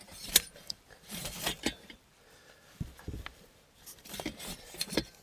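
Handling noise of wiring work: irregular clicks, knocks and light rattles as cables, a plastic plug and a voltage tester are moved about by hand.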